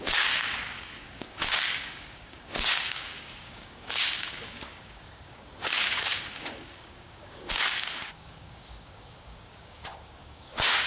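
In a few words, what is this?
whip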